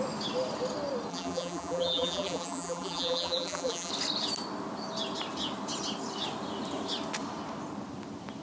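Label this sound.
garage door opener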